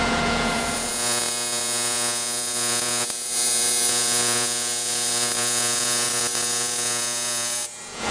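TIG welding arc on an aluminium turbo elbow, a steady electric buzz with a hiss over it. It starts about half a second in, dips briefly partway through and cuts off near the end when the arc is broken.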